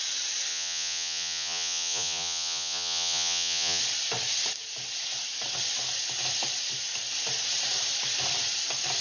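Chopped onions and tomatoes frying with a steady sizzle in a metal pan, while a wooden spatula stirs them, scraping and knocking against the pan. The spatula strokes come thick and fast from about a second in.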